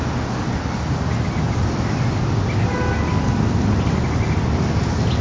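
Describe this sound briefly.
Outdoor background.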